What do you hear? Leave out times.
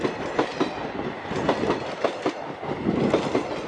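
Passenger coaches of an express train rolling past at speed, their wheels clattering in a steady repeating clickety-clack over the rail joints.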